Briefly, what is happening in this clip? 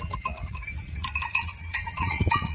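Bells on a flock of sheep clinking and ringing as the animals crowd close.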